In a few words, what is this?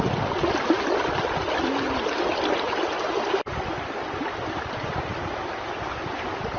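stream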